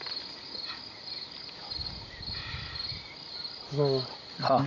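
Crickets chirping, a steady run of high, evenly spaced chirps about four a second. Near the end a person's voice sounds briefly and loudly, close to the microphone.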